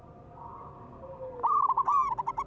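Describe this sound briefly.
Zebra dove (perkutut) cooing.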